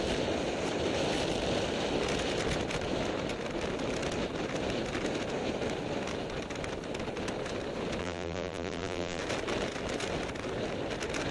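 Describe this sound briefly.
Wind rushing over the microphone of a camera riding on a road bike at speed, mixed with the hiss of tyres rolling on tarmac.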